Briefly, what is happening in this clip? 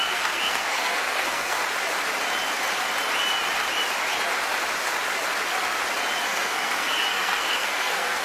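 Large audience applauding steadily and unbroken for a new world champion.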